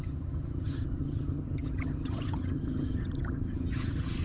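Steady low rumble of wind on the microphone over open sea, with faint water lapping and small ticks against a kayak hull.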